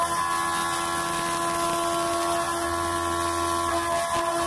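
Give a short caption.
CNC milling machine's spindle and end mill cutting an aluminium plate at high speed.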